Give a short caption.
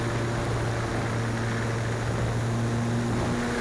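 Wind rushing over a keychain camera on a radio-controlled glider in flight.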